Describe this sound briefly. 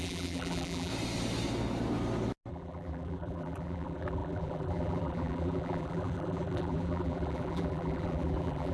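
Steady low electrical hum of a JR 415 series electric train standing at a platform, heard from inside the cab.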